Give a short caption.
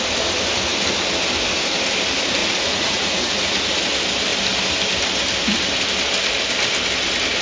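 N gauge model trains running on the layout's track: a faint, steady rolling hiss of small wheels on rail.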